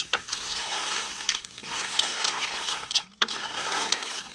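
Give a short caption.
Whole crayfish being stirred with a wooden spoon in a stainless steel pot, their shells clattering and clicking against each other and the pot, over the sizzle of the simmering white wine. The stirring goes in strokes.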